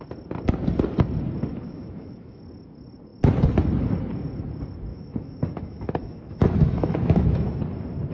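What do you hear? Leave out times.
Aerial fireworks display.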